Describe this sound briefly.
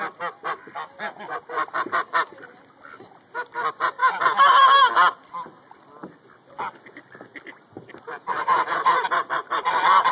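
Greylag geese honking in repeated loud bouts of calls.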